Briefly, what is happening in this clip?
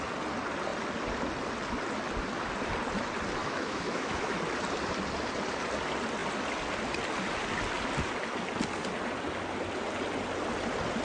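Shallow creek water rushing over rocks in a riffle, a steady rushing noise.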